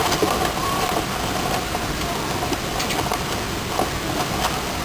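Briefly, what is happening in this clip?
Land hermit crabs scuffling: irregular clicks and taps of shells and claws knocking together and legs scrabbling on gravel, a few sharper knocks standing out, over a faint steady hiss.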